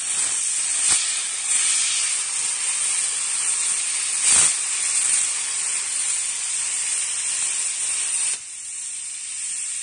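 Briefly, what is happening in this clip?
An LVD-CNC plasma cutting machine's torch hisses steadily as its arc cuts through steel plate.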